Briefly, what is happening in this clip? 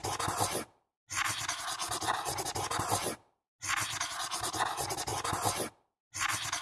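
Felt-tip magic marker writing on paper, a scratchy squeaking rub.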